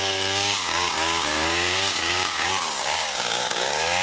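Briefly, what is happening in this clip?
Stihl two-stroke chainsaw running at high revs while cutting into a standing tree trunk near its base; the engine pitch wavers and sags as the chain bites under load.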